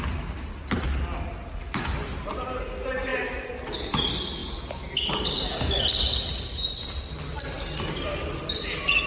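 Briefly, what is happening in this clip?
A basketball bouncing on a hardwood gym floor.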